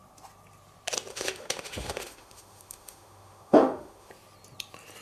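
Crinkling and rustling of packaging being handled for about a second, then a single sharp knock near the end.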